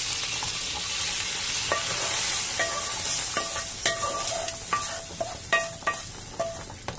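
Hot oil and fried vermicelli sizzling with a steady hiss as they are scraped from a frying pan into a pot of hot vegetable soup, the hiss fading over the last few seconds. From about one and a half seconds in come a dozen or so knocks, several with a short metallic ring, as the wooden spoon and pan strike the rim of the metal pot.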